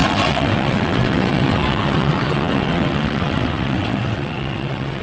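Wind buffeting a phone's microphone: a steady, uneven low rumble, with a short hiss in the first half-second.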